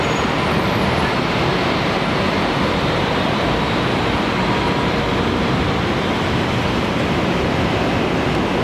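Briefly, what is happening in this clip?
Jet airliner engines at takeoff power: a loud, steady roar.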